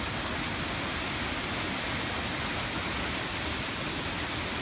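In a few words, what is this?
waterfall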